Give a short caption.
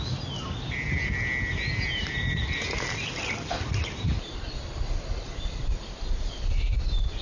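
Outdoor rural ambience.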